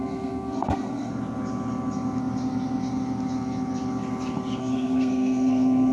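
Steady electrical hum made of several held tones, with a single sharp click about half a second in; the hum grows slightly louder near the end.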